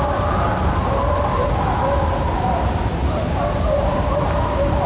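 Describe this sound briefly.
A pack of hunting hounds baying in the distance while running a trail, with many drawn-out, wavering cries overlapping, over a steady high chorus of crickets and other insects.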